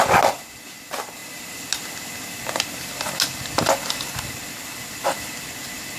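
Hard plastic clicks and knocks as a cassette tape and a cassette-shaped AM/FM tuner pack are handled and held against each other. A few sharp knocks come first and are the loudest, followed by scattered lighter clicks.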